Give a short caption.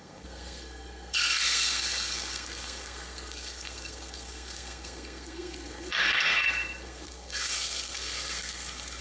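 Beaten egg sizzling in a small non-stick frying pan on a gas burner.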